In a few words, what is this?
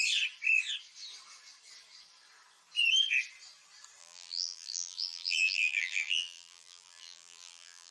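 flycatcher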